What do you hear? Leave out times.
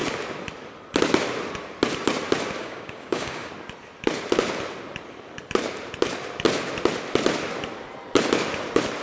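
Aerial fireworks show.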